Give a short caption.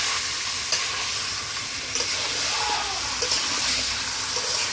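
Chicken pieces and potatoes sizzling in hot oil in a deep pan.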